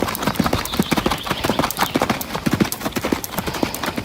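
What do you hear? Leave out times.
Hoofbeats of a ridden Icelandic horse on a sand arena.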